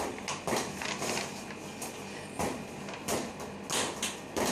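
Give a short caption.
Boxing gloves striking wall-mounted focus mitts: a run of sharp punches at an uneven pace, some coming in quick pairs.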